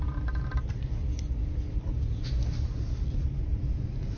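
Steady low rumble of a Lastochka electric train running, heard from inside the carriage. Over it, a click and a brief squeak as the plastic fold-down tray on the seatback is unlatched, then a few light clicks as it is lowered.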